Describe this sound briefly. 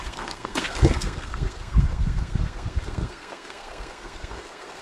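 Shallow tidal creek water running and trickling over mud and rocks.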